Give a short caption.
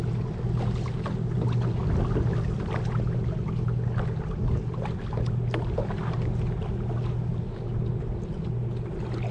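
Kayak paddling on open water: paddle strokes and small splashes of water against the hull, over a steady low hum.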